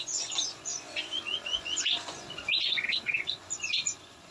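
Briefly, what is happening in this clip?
Many songbirds of mixed species chirping and calling at once: a dense, overlapping run of quick high chirps, with lower calls now and then and two brief, louder sharp sounds.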